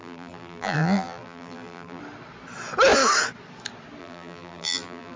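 A man's loud throat and vocal noises: a short falling-pitch grunt about a second in, a longer, harsher throat-clearing burst around three seconds in, and a brief sharp one near the end.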